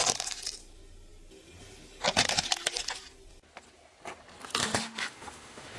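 Car tyre rolling over and crushing small plastic toys and candy on asphalt: three bursts of crunching and cracking plastic, at the start, about two seconds in, and around four and a half seconds in.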